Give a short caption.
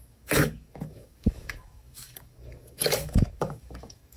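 Thick slime squeezed and stretched by hand, giving sharp wet pops and clicks from air pockets in it, about a dozen at irregular intervals.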